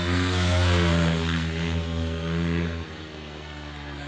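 Pit bike engine running at fairly steady revs, then dropping to a quieter steady hum about three seconds in.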